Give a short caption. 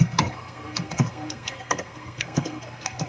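Typing on a computer keyboard.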